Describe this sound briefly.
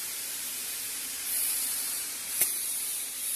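AST30 automatic stretch-wrapping machine running, its turntable rotating a load while the powered pre-stretch carriage feeds stretch film.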